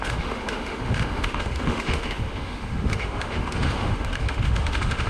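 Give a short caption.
Mountain bike descending a dirt trail at speed.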